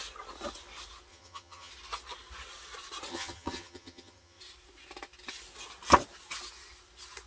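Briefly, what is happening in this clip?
Pages of a large hardcover photobook being turned one after another by hand: faint paper rustling and swishing, with a few sharper taps.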